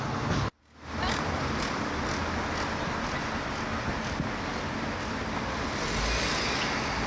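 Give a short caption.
Steady city street traffic noise from passing cars.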